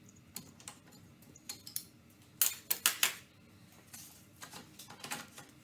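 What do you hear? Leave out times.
Metallic clinks and clatters from handling aluminium tube and steel bender parts.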